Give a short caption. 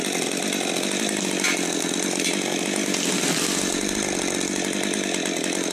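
Husqvarna 550 XP Mark II chainsaw idling steadily, with no revving.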